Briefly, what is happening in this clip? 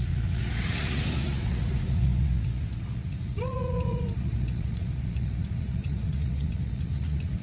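Low-speed rumble of a 1962 Dodge Custom 880's V8 engine and exhaust while cruising.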